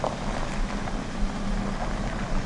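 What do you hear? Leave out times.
BMW X3 SUV driving on a dirt and gravel track: a low engine hum under the crunch of tyres on loose gravel and stones, with scattered small pops of stones.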